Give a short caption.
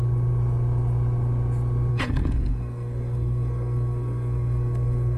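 Steady low electric hum.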